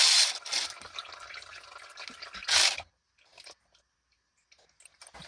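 Cordless ratchet spinning out a transmission filter bolt in short bursts: about a second of running at the start and a brief burst near three seconds in, with near silence between.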